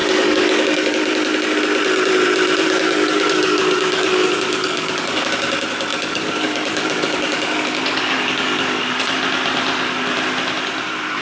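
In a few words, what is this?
engine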